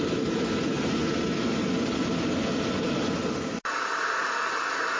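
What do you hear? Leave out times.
Blower-fed forge running, with a loud steady rushing roar of the forced-air fire.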